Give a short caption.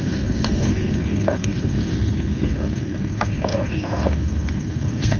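A steady, high insect drone over quiet outdoor background.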